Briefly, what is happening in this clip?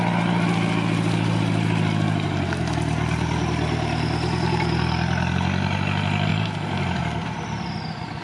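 Engine of a modified 4x4 off-roader working under load as it climbs a muddy, rutted hill trail.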